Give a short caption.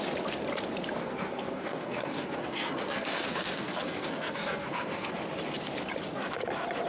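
English springer spaniels snuffling and panting with their noses in the hollow roots of a tree, dry leaves and twigs crackling under their paws.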